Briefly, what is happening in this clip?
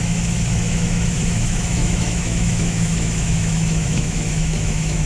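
Car engine running steadily, heard from inside the cabin, under a steady hiss of rain and tyres on the wet road.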